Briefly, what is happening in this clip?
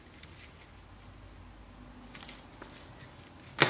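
Handling noises from a small metal steering-column sleeve turned over in gloved hands.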